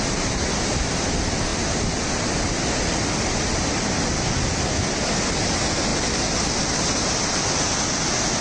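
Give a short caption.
Muddy floodwater of a swollen river rushing and churning in a loud, steady torrent.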